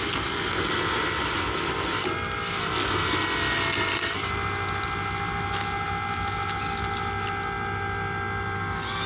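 Whine of a handmade 1/8-scale RC excavator's electric motors as it digs into dirt and raises a loaded bucket, the steady tones stepping in pitch a couple of times as the arm's movement changes.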